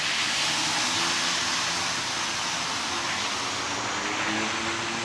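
Twin-engine turboprop airliner running its engines at high power as it moves away down the runway, a steady propeller drone under a broad engine rush.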